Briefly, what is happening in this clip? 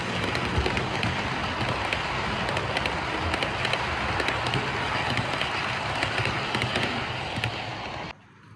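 H0-scale model freight train (an ACME E626 locomotive with flat wagons loaded with metal products) rolling close past, its wheels rattling along the track with frequent clicks over the rail joints.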